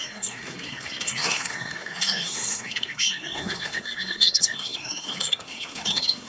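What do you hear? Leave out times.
Many canaries singing and chirping together.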